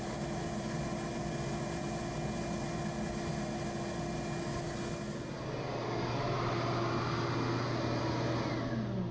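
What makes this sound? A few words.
shop vacuum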